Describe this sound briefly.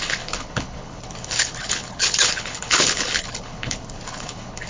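Foil Prizm basketball card packs being ripped open one after another, the wrappers crinkling.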